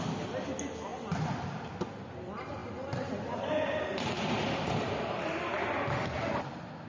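Volleyballs being hit and bouncing on a hard indoor court, several sharp smacks a second or so apart, over players' voices in a large sports hall.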